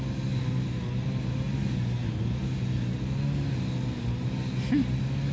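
Steady low hum of an engine running at idle, unchanging throughout, with one brief short sound about five seconds in.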